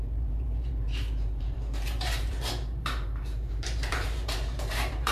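Plastic toothbrush holder slid and pressed against ceramic wall tiles, a series of short scrapes and taps beginning about half a second in, over a low steady hum.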